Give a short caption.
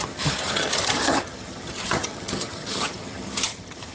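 Wax-paper-wrapped trading card packs crinkling and tapping as they are lifted out of a cardboard display box and stacked on a wooden desk, with scattered sharp clicks.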